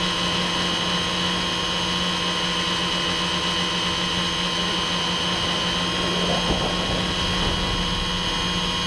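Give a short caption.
Electric motors and propellers of a Hobbyking X900 tricopter, heard from the action camera mounted on its frame.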